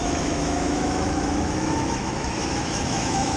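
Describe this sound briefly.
Rental go-kart's single-cylinder four-stroke engine running hard, recorded on board over a steady hiss.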